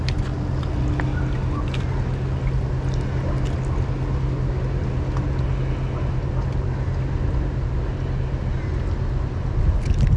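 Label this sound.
motor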